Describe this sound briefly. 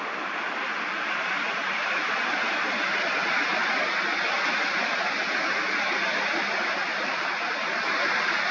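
Ocean surf breaking and washing up a sandy beach.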